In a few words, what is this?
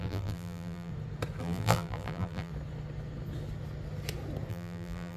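hand tools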